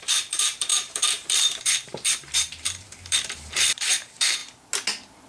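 Hand ratchet clicking in a quick run of strokes, about four a second, as bolts are undone on a VW 2.0 TSI engine's cylinder head. The clicking stops about five seconds in.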